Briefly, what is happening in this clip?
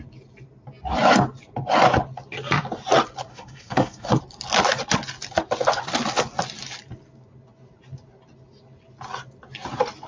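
Gloved hands handling and opening a sealed trading-card box: cardboard rubbing and wrapper crackling.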